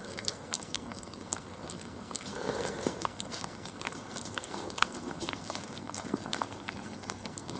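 Miniature schnauzer puppies lapping soft mush from a plate: faint, irregular wet lip-smacking and clicking.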